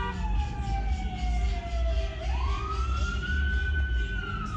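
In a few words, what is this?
siren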